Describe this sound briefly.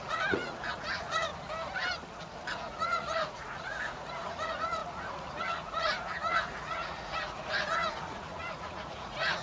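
A large flock of snow geese calling, many short honking calls overlapping in a dense, continuous chorus.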